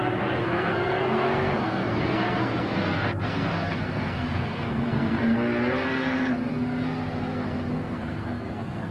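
Engines of several dirt-track modified race cars running as the field circles the track, the pitch rising and falling as the cars go past and throttle up.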